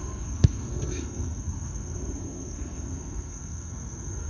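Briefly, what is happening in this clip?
Soccer ball being struck during goalkeeper training.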